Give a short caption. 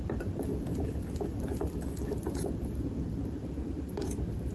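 Kitchen utensils and dishes being handled.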